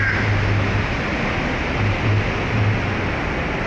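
A single short bird call right at the start, over a steady background noise that runs on without change.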